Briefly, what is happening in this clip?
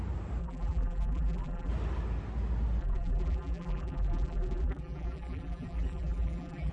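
Outdoor wind and traffic noise: a steady low rumble of wind buffeting the microphone under a wash of street traffic.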